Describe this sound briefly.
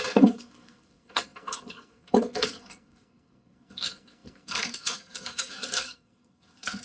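Small hard cosmetic containers clattering and rattling in irregular bursts as someone rummages through makeup, searching for a missing eyeliner.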